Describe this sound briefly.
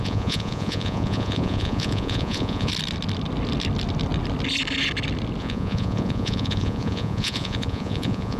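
Wind buffeting the microphone of a bicycle-mounted camera while riding, a steady low rumble, with scattered sharp clicks and rattles from the bike over the paved trail.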